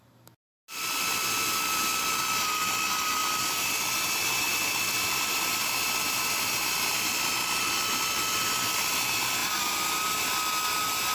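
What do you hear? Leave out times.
Countertop electric blender running steadily, grinding small red chilies with garlic and rosemary leaves into a coarse paste.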